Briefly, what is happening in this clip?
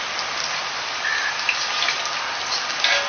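Boondi of gram-flour batter deep-frying in hot oil in a karahi: a steady sizzle peppered with sharp crackles and pops. A metal skimmer stirs through the oil.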